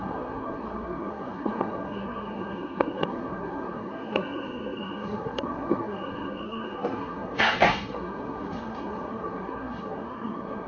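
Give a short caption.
Inside a SEPTA Silverliner V electric train: steady electrical hum with a constant high whine.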